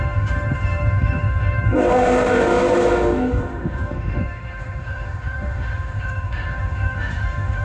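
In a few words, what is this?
train horn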